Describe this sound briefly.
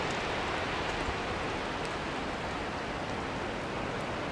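Steady hiss of falling rain, with a few faint scattered drop ticks.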